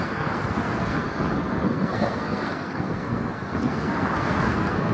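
Steady wind rushing over the microphone, with sea water washing around a jangada sailing raft under way.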